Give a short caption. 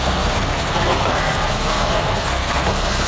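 Heavy hailstorm: a dense, steady roar of hailstones pelting the ground, trees and parked vehicles in strong wind, with a few sharper single hits.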